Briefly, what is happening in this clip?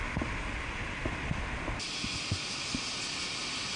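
Cicadas buzzing in a dense, steady chorus, high-pitched and hissy.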